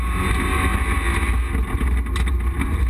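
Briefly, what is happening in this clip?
Rally car engine driven hard on a special stage, heard from inside the cabin: a loud, continuous run with the revs repeatedly climbing and dropping over a steady low drone.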